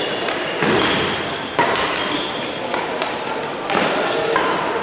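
Badminton rackets striking a shuttlecock: a few sharp hits, irregularly spaced, with short high squeaks of court shoes on the hall floor, over the steady noise of a busy sports hall.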